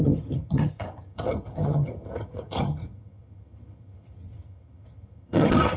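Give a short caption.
Handling noises.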